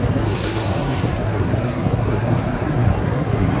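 2011 Buick Regal's 2.4-litre four-cylinder engine idling steadily, heard from inside the cabin as a low even hum. A faint brief hiss comes about half a second in.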